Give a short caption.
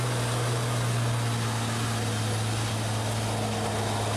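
Heavily loaded Isuzu Giga FVM diesel truck labouring up a steep bend in a low gear.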